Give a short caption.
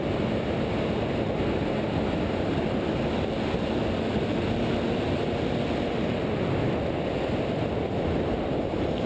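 Steady rush of wind buffeting the microphone of a camera riding on a mountain bike rolling fast downhill on tarmac.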